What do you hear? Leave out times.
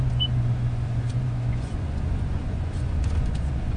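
Steady low drone of engine and road noise inside a Toyota's cabin while driving slowly.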